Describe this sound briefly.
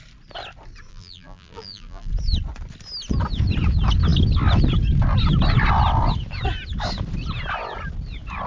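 Flock of free-range village chickens clucking and cheeping as they peck at feed, many short overlapping calls.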